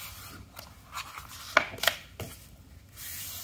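Pages of a picture book being turned and handled: a few soft paper taps and rustles, then a hand sliding across the paper for under a second near the end.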